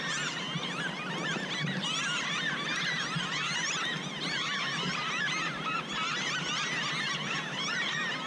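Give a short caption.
A dense chorus of many wild animals calling at once, short squeaky rising and falling calls overlapping without a break.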